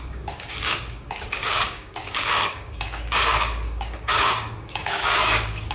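Knife blade scraping wet, fibrous celery and kale pulp around in a plastic container, in a series of short irregular strokes, roughly one or two a second.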